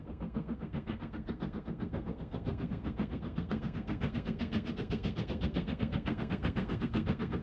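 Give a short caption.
Railway carriages rolling past close by, wheels clicking over the rail joints.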